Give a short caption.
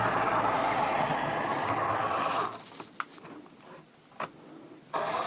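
Small electric motor and plastic gears of a 1970 LEGO set 311 truck whirring steadily as it drives on a tabletop board.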